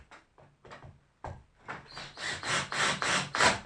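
Cordless drill-driver driving a number 10 saddle screw through the layers of leather into the saddle tree, in a run of short bursts about three a second that grow louder over the second half.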